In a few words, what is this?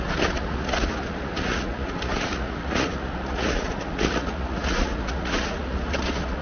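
footsteps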